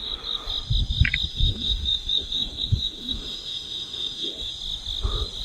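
Insect chorus of crickets: a steady, high-pitched pulsing trill, with faint low rumbles beneath.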